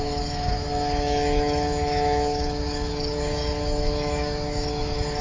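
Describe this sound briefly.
Crickets chirping in a fast, even pulse over a steady distant engine drone, the powered hang glider's motor as it climbs far overhead.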